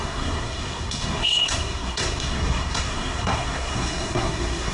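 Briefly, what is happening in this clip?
A heavy meat cleaver chopping a skinned mutton head on a wooden log chopping block.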